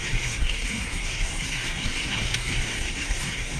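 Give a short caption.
Dog sled moving along a snow trail: the runners make a steady scraping hiss over the snow, with a constant low rumble.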